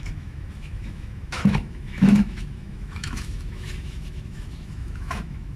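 A plastic flower pot and a plastic garden trowel being handled over a heap of potting soil: two short knocks about one and a half seconds in, the first the louder, then a few soft scrapes as the trowel scoops the soil.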